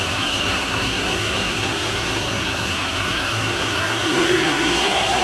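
Isuzu water tanker truck's engine running steadily while driving the pump for its roof-mounted water cannon, which sprays a high jet of water: a continuous mechanical drone over a steady hiss, its pitch lifting slightly about three and a half seconds in.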